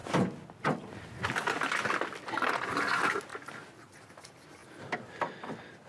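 Handling noise from work on a circuit breaker and wiring in an electrical panel: two sharp clicks about half a second and a second in, then a couple of seconds of scraping and rustling that grows quieter.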